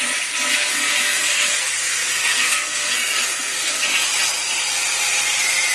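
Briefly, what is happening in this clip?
Fluidmaster 400 fill valve refilling a 1986 Kohler Highline toilet tank after a flush: a steady hiss of water running into the tank.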